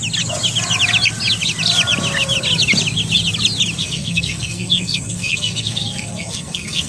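Month-old chicks peeping: rapid, high, overlapping cheeps, many a second without a break.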